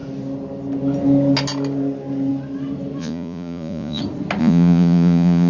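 Light metal clinks and a steady hum while the armature is fitted in the lathe. About four and a half seconds in, the metal lathe starts and runs with a strong, steady hum, spinning the armature.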